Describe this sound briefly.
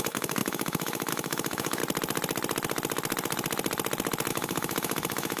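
Dye DM10 electropneumatic paintball marker firing: two single shots.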